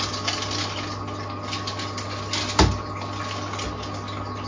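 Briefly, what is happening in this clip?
Small water splashes and light taps as a fish is caught by hand out of a bucket of water, over the steady hum of the aquarium's pumps.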